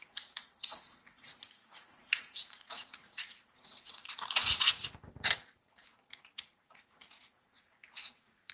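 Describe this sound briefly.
Small folded card-paper parts handled and pressed together by fingers: crisp paper crackles and small clicks.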